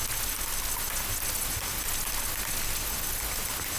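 Computer keyboard being typed on: a quick, irregular run of faint key clicks.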